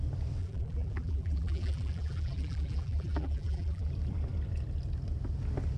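Water sloshing and splashing as a red plastic tub is tipped and emptied onto a wooden boat deck, with a few light knocks of the tub. A steady low rumble runs underneath.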